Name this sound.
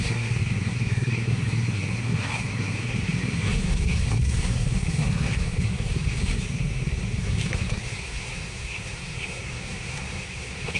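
engine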